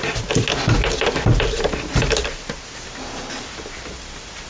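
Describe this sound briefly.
Irregular light clicks and knocks of cable lugs and terminal hardware being handled and fitted on a battery, a few with a dull thud.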